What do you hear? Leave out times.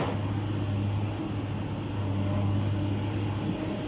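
Komatsu PC200 hydraulic excavator's diesel engine running steadily under load as it digs and swings.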